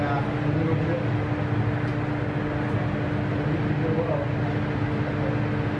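A steady mechanical hum with an unchanging low tone, with faint voices underneath.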